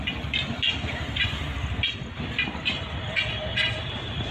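Low, steady rumble of a freight train hauled by a WAG-9 electric locomotive running on the track, with short high-pitched chirps coming every half second or so.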